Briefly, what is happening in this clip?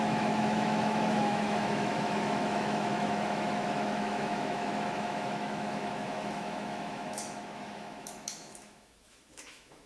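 Steady electrical machine hum from the equipment of an electric glass-fusing kiln, with a low tone under a higher whine.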